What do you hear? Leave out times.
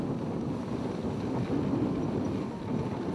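Steady rushing noise of a dog sled running fast over snow: the runners scraping and hissing on the snow, with wind buffeting the microphone.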